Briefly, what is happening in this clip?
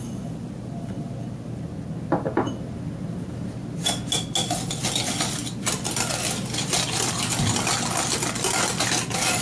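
Wire whisk beating egg yolks and sugar in a glass bowl: quick, continuous strokes of metal wires against glass and through the wet mixture, beginning with a few sharp clinks.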